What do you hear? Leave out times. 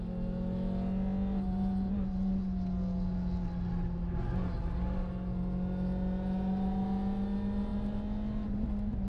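Citroën Saxo Cup track car's engine heard from inside the cabin while being driven hard, its revs climbing, holding and dropping sharply a few times, with constant road and tyre rumble underneath.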